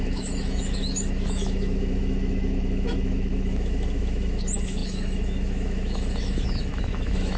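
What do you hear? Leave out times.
Car engine running slowly as its tyre rolls over a heap of rubber ducks.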